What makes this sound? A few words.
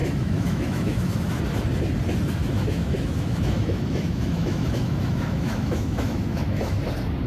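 freight train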